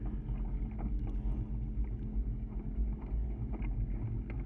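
Mercruiser 496 HO big-block V8 boat engine running steadily at cruise as the catamaran moves across the water, a constant low drone with no change in pitch.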